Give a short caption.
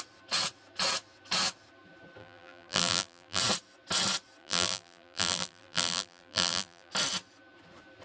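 MIG welder arc crackling in short pulses as it stitch-welds thin car-body sheet steel along the new rear inner wheel-arch seam.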